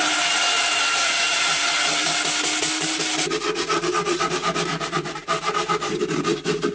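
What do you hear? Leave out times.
A drill with a rotary sanding disc sanding a wooden vessel as it spins on the lathe: a steady hiss of abrasive on wood over a wavering motor whine.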